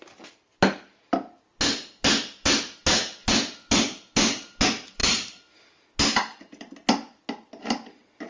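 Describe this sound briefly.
Hammer blows on steel vice grips (locking pliers) clamped on a nut at a Jaguar IRS hub flange, hammering them round to turn the nut.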